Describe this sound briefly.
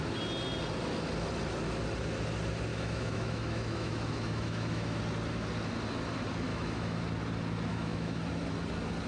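Road traffic on a city street: a large engine's steady low hum under a haze of traffic noise.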